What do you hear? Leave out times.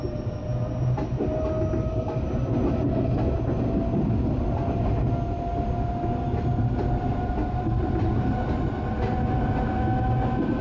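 Eidan 8000 series electric train running: a traction-motor whine rises slowly in pitch as the train picks up speed.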